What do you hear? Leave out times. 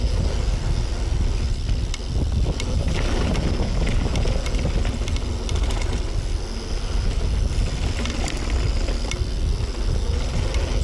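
Yeti SB6 mountain bike descending a dirt trail at speed: steady rumble of wind on the camera microphone and tyres on packed dirt, with frequent clicks and rattles from the chain and frame.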